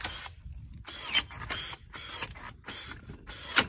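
Long-handled pruner working on a young walnut tree: a string of clicks and short rasping snips, then one sharp, loud snap about three and a half seconds in as the blades cut through a branch.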